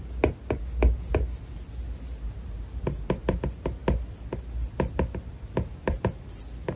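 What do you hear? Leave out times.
Apple Pencil tip tapping and scratching on an iPad Pro 12.9-inch screen fitted with a low-glare anti-fingerprint screen protector, writing by hand.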